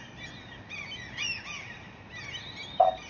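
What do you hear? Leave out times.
Small birds chirping and singing, a steady run of short rising-and-falling calls.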